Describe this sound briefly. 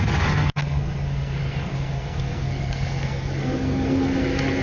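Steady low hum of the Ram 1500 pickup's idling engine heard inside the cab.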